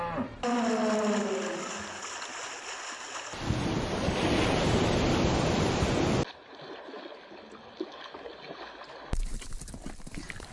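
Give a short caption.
Cattle mooing.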